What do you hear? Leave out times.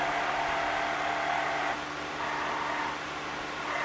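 Excalibur Phantom Force self-moving chess board's motor-driven magnet carriage whirring under the board as it slides pieces into their setup positions.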